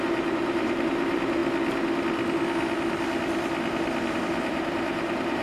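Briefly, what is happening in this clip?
Steady electrical and fan hum of bench test equipment, a drone made of several steady tones with one low tone strongest.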